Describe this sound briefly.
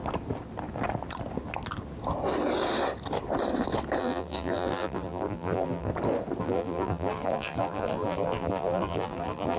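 Close-miked wet chewing and slurping of stir-fried pepper japchae noodles: a dense run of small irregular mouth clicks.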